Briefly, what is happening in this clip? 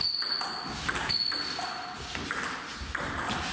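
Table tennis rallies: the ball clicking off the bats and bouncing on the JOOLA table in quick back-and-forth runs, with short pauses between points.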